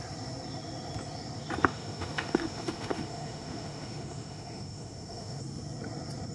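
Insects trilling in one steady high-pitched tone. A short run of sharp clicks comes between about one and a half and three seconds in, the first the loudest.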